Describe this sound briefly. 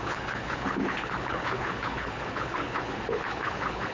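Guinea pig chewing its food from a plastic bowl.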